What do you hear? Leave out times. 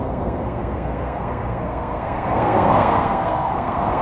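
Road traffic passing by.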